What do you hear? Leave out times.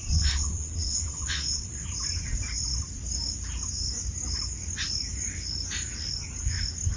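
Insects calling: a steady high-pitched hum with a rapid, even chirping layered over it, and scattered short ticks. A faint low rumble comes and goes underneath.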